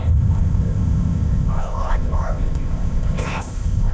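Steady low engine and road rumble inside a moving bus, with voices talking briefly in the background.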